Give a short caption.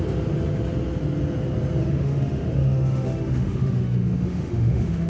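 A 2009 Orion VII Next Generation hybrid-electric transit bus with a Cummins ISB diesel and BAE HybriDrive, running.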